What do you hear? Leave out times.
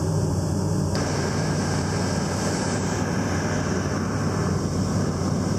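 Piston engine and propeller of a light high-wing aircraft droning steadily in flight, heard inside the cabin.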